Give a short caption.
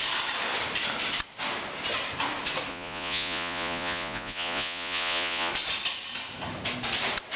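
Knocking and clattering of metal parts as a steel wheelchair-lift frame and its door panel are worked loose and taken apart, over a dense noisy background.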